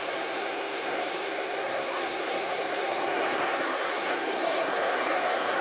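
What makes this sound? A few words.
blower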